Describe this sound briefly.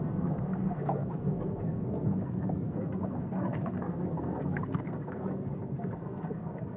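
Steady low rumble of moving water in an aquarium, with faint scattered clicks and gurgles.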